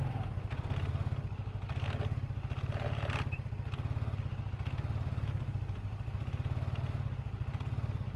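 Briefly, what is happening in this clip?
Yamaha Mio scooter's single-cylinder four-stroke engine idling steadily, with a light click now and then.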